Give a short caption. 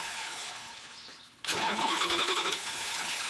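1984 Dodge D150 engine cranked by jumping the starter with a screwdriver under the hood, because from the key in the cab it only ticks.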